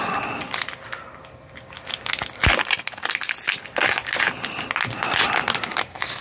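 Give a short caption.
Thin clear plastic bags on sticker packs being handled and torn open: crinkling and crackling plastic.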